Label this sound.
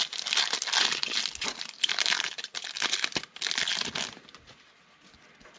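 card pack wrapper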